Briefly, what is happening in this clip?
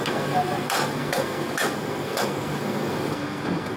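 Metal spoon clinking against the iron dosa griddle while potato filling is spooned on.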